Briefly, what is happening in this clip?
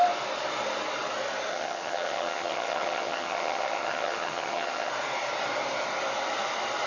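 Hand-held hair dryer blowing steadily on hair, its motor giving a constant whine under the rush of air.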